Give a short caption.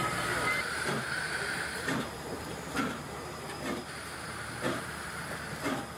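Steam locomotive whistle sounding a steady chord of several notes.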